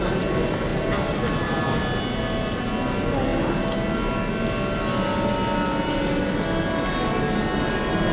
Fragment of a mass in de Cathédrale de Notre Dame (1). Binaural recording.